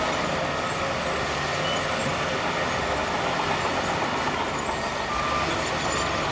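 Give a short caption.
Heavy diesel earthmoving machinery, a bulldozer and dump trucks, running steadily under load while working soil. Short high beeps come and go over the engine noise.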